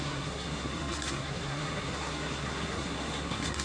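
Police SUVs and cars driving slowly past in a procession: a steady low engine hum with road noise.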